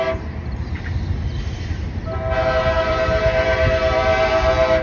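Approaching train's multi-note air horn: a short toot at the start, then a long steady blast beginning about two seconds in, over a low rumble.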